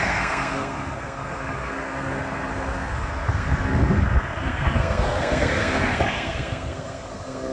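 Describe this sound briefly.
Freight train of tank wagons and covered wagons rolling away along the track, a steady rumble of wheels on rail.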